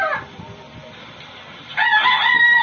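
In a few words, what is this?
rooster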